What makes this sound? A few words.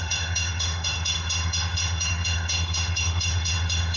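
freight train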